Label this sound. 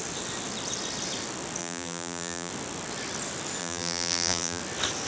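insects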